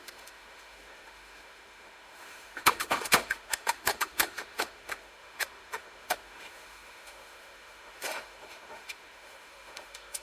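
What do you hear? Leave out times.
Sharp metallic clicks and taps from hands and parts at the throttle linkage of a rebuilt Rochester Model B carburetor.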